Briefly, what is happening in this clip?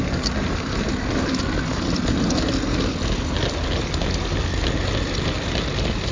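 O gauge model train running along garden track, heard from a camera riding on it: a loud steady rumble of wheels and drive on the rails, with frequent small clicks.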